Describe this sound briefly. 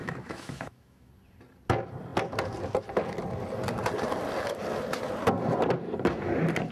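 Skateboard wheels rolling over plywood ramps and rough ground, with repeated sharp clacks and thuds as the board hits and lands.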